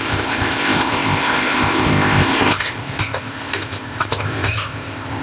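Metal spatula stirring and tossing wilting yau mak choy lettuce in a hot wok. A steady sizzle runs for about the first three seconds, then drops away, leaving several sharp scrapes and knocks of the spatula against the wok.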